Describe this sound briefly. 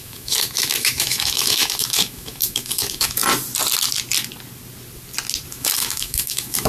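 Small clear plastic bags crinkling and rustling as they are handled, in three stretches of crackly rustle.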